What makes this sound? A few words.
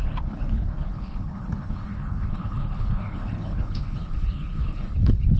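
wind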